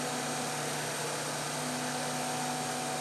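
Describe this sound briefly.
Multi-spindle CNC mortising machine (Zhan Fei MSK3725X2) running, its router spindles whining steadily as it machines mortises in wooden rails.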